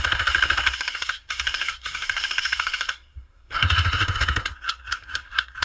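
Magpul PDR electric airsoft gun firing on full auto in three long rattling bursts, then a run of quieter, evenly spaced single shots about four a second.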